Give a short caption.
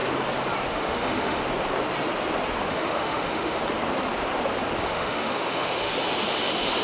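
Shallow rocky stream running steadily.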